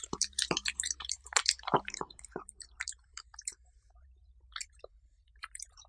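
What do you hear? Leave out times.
A cat eating soft chicken-breast purée right at the microphone.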